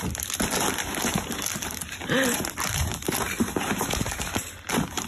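Plastic costume packaging crinkling and rustling as it is handled and opened by hand, with irregular crackles.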